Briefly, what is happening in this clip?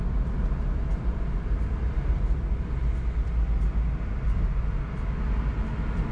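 Steady engine and tyre rumble heard from inside a moving Toyota's cabin.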